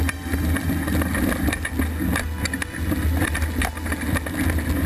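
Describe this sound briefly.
A mountain bike rolling fast over a dirt trail, heard from a camera mounted by the front wheel. There is a loud, steady rumble of tyre and wind noise with a constant clatter of small jolts and rattles.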